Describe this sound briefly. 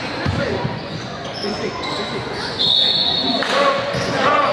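Basketball game in a gym: a ball bouncing on the court amid voices of players and spectators calling out, echoing in the hall.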